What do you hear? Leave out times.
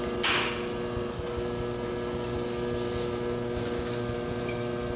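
Electric potter's wheel motor humming steadily as the wheel spins.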